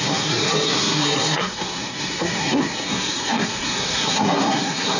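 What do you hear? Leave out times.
Queensland Rail C17-class 4-8-0 steam locomotive passing slowly at close range.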